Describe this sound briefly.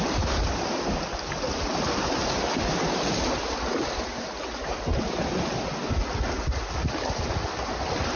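Sea swell washing against the rocks, with wind buffeting the microphone in uneven gusts.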